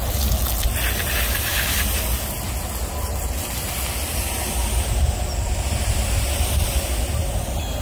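Garden hose spray head spraying a fine mist of water over a flower bed: a steady hiss.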